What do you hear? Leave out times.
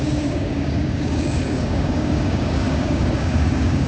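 Freight train of autorack cars (enclosed multilevel car carriers) rolling past close by: a steady, unbroken rumble of steel wheels on the rails.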